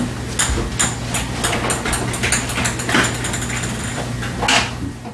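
Ping-pong ball clicking against paddles and the table during a rally, sharp irregular clicks a fraction of a second to about a second apart, stopping shortly before the end.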